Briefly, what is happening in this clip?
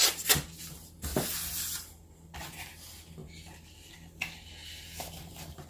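A sheet of paper being sliced with a bulat (wootz) steel hunting knife: a run of about six cuts.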